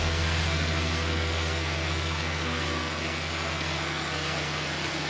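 Wood-Mizer LT40 portable sawmill running, its engine holding a steady pitch with a hiss above it, getting slightly quieter toward the end.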